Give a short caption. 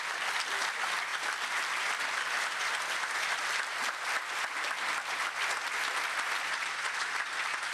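Sustained applause from a large audience, steady throughout.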